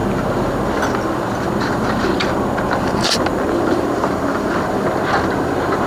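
A boat engine runs with a steady low hum. Scattered small clicks and knocks sound over it, the sharpest about three seconds in.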